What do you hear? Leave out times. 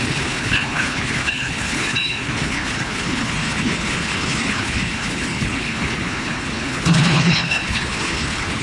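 Hydraulic bar and pipe bending machine running steadily, its hydraulic power unit giving a continuous noise while it bends threaded bolt rod.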